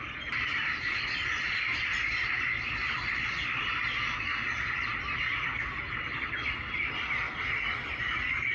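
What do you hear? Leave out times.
Dense, steady outdoor chorus of chirping birds and insects.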